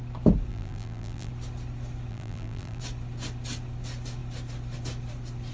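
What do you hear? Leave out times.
A steady low hum throughout, with faint scratchy strokes of a paintbrush on canvas.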